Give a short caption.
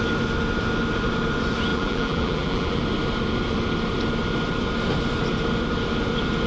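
Cabin noise of a moving bus: steady engine and road rumble.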